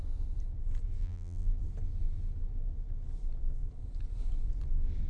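Steady low engine and road rumble inside a GM truck's cab as it drives slowly, with a few faint clicks.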